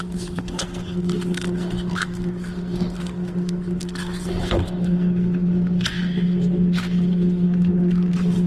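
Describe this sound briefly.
Multi-pin plastic wiring connector being worked loose and slid off the engine computer: scattered sharp clicks, rattles and scrapes of plastic, over a steady low hum.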